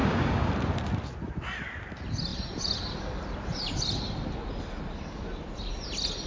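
A crow cawing about four times, short harsh calls a second or two apart, over faint city background. Before the calls, a low rumble of wind and traffic stops abruptly about a second in.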